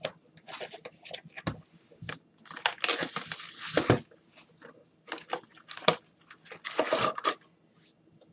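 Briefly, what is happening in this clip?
A cardboard trading-card hobby box being torn open and handled in gloved hands: crinkling wrapper, tearing and sharp clicks in irregular bursts.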